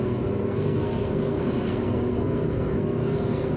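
A boat's motor running with a steady hum, holding one even pitch.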